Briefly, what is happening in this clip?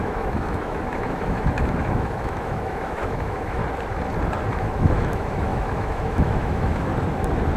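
Riding noise of a bicycle at speed: steady wind rush on the microphone over the tyres rolling on the road.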